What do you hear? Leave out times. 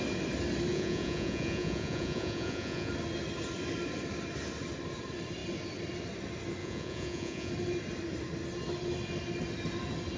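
Freight train cars (tank cars, covered hoppers and gondolas) rolling past: a steady rumble of steel wheels on the rails with a held squealing tone.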